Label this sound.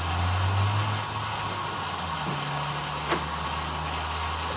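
truck engine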